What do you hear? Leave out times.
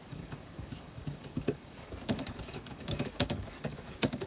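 Soft typing on a Logitech multi-device Bluetooth keyboard with round keys, key clicks in quick runs and short pauses.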